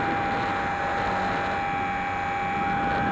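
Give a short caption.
HobbyZone Super Cub RC plane's electric motor and propeller heard from an onboard camera in flight, with air rushing past.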